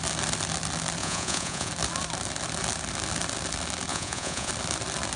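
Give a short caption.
Ground fountain firework spraying sparks: a steady hiss with dense fine crackling throughout.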